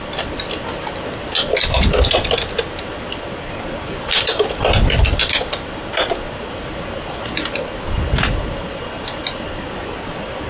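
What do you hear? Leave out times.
Computer keyboard typing, faint: several bursts of quick keystrokes with short pauses between them.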